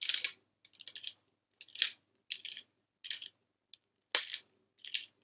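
Pepper mill grinding black pepper: a string of short, gritty crackles, one per twist, quickening near the end.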